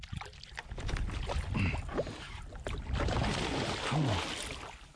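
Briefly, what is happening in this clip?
Hooked redfish thrashing and splashing at the surface in shallow water beside a kayak.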